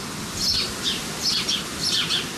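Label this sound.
house sparrow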